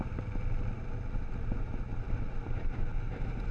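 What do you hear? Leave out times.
Kawasaki motorcycle riding along a gravel road: the engine runs steadily, its pitch drifting a little with the throttle, under heavy wind noise buffeting the microphone.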